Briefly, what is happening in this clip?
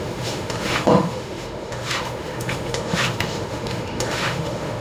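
A spatula stirring and scraping a stir-fry of prawns, luncheon meat and lotus root slices around a granite-coated wok in a string of short strokes.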